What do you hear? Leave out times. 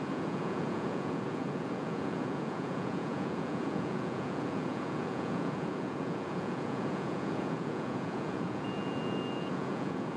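Steady interior noise of a Cessna Citation Encore business jet descending on approach: a constant rush of airflow and engine noise heard inside the aircraft.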